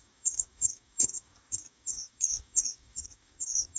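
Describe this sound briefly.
Pipit nestlings begging.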